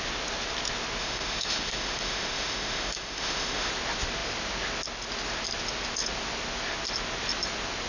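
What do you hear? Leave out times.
Small screwdriver turning screws that fasten metal side rails to a hard drive, with the rails and screws handled in between.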